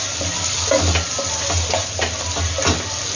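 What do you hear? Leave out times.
Chicken gravy sizzling in a nonstick pan.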